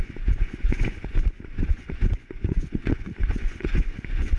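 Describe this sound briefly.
A dog running fast with a camera strapped to its back: a quick, rhythmic run of heavy thumps from its strides jolting the body-mounted camera, starting suddenly.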